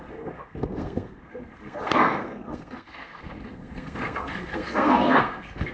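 Lhasa Apso puppy growling and barking in short bursts, the loudest about one and a half seconds in and another near the end.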